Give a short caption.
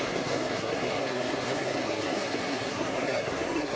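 Motorcycle engine running under way, its pitch rising and falling as speed changes, over a steady rush of wind noise.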